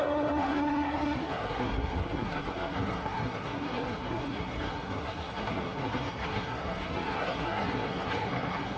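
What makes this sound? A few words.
passenger train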